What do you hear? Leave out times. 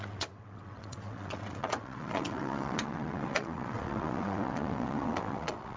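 Scattered sharp clicks and taps of a screwdriver working the plastic grille screws and clips, over a steady low hum.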